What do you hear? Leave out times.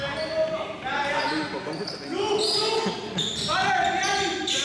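Basketball game sounds in a large gym: a ball dribbled on a hardwood court, with repeated short knocks, under indistinct shouting and voices of players and spectators, echoing in the hall.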